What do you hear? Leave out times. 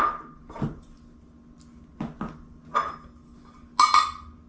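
Metal spoon and stainless steel measuring cup clinking and knocking as cottage cheese is scooped and measured out: about nine light, separate knocks.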